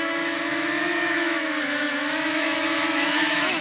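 Multirotor camera drone's propellers humming steadily, the pitch drifting slightly, then wobbling and starting to drop near the end.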